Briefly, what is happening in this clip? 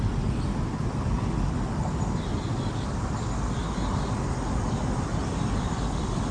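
Steady low outdoor rumble picked up by a nest-camera microphone, with faint high bird chirps scattered over it.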